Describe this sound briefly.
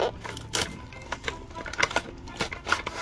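Shiny foil gift wrap crinkling and crackling as hands peel back tape and unfold it from a boxed present, with a few louder rustles.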